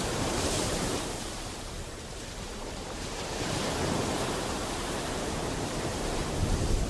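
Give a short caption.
Sea surf washing in, swelling and easing.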